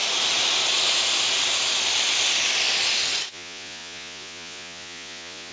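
Chicken kababs and vegetables hitting a hot sizzler plate: a loud hiss of steam and sizzling, which drops suddenly about three and a half seconds in to a quieter, steady sizzle.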